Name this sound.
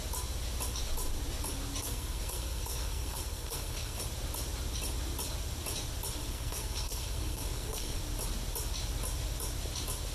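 cuckoo clock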